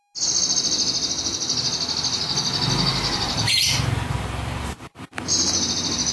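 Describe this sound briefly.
Cage birds calling, a lovebird and a white-rumped shama (murai batu): a steady high-pitched chatter with sharp single chirps.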